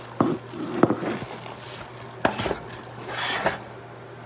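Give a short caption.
Kitchen clatter of bowls and utensils: a few sharp knocks and clinks.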